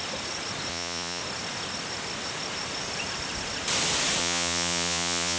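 A high, rapidly and evenly pulsing insect call over a faint steady hiss; about three and a half seconds in, the hiss suddenly gets louder and stays that way.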